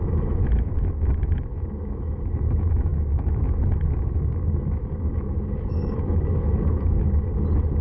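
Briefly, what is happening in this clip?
Wind rushing over the microphone of a bicycle-mounted camera while riding: a steady low rumble, with a few short knocks from the road.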